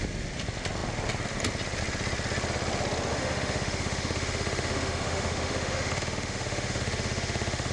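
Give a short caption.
Kawasaki Ninja 125's single-cylinder four-stroke engine running under way, with road and wind noise.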